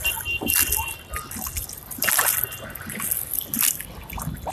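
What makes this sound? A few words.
oar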